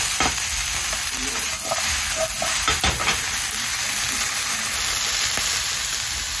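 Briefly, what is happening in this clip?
Green vegetables (halved Brussels sprouts, broccolini and green beans) sizzling in a nonstick frying pan as they are stir-fried.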